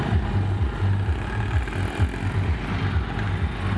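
Bajaj auto-rickshaw engine running with a low, uneven chugging.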